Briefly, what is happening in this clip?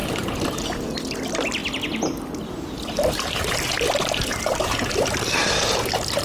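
Water trickling from a concrete spring fountain, with scattered light knocks and handling sounds.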